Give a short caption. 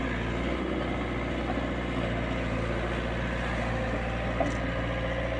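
SDLG crawler excavator's diesel engine running steadily as the machine digs.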